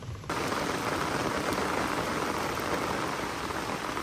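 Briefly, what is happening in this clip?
Rain falling steadily as an even hiss of drops.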